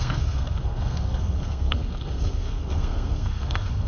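Steady low rumble of a moving passenger train heard from inside the carriage, with a couple of short clicks about two seconds in and near the end.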